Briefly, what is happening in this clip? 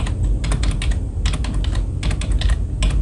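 Fingers typing on a computer keyboard: runs of quick keystrokes broken by short pauses, over a low steady hum.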